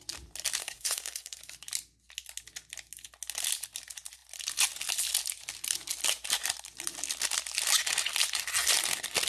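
Foil trading-card pack wrapper crinkling as it is handled and torn open by hand: a long, dense run of crackles, loudest near the end.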